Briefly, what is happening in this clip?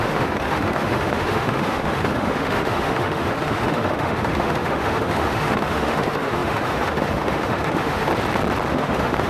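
Helicopter rotor blades chopping in a rapid, steady beat over engine and wind noise, heard from on board the aircraft.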